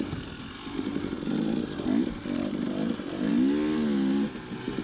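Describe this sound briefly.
Dirt bike engine revving up and down over and over.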